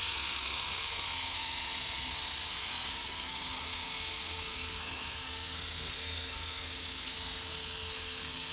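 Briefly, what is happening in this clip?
Electric RC helicopter with a brushless motor hovering: a steady high-pitched whine from the motor and drive over a low rotor hum.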